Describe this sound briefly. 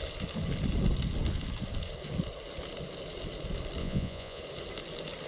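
Wind buffeting the microphone in uneven gusts, a low rumble over a steady hiss.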